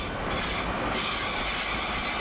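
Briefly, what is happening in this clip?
GWR Intercity Express Train (Class 800-series) running through the station pointwork, its wheels squealing over a steady rumble.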